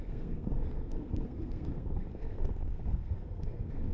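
Wind buffeting a handlebar-mounted camera's microphone as a mountain bike rides a rough dirt track, with tyre noise and scattered clicks and rattles from the bike.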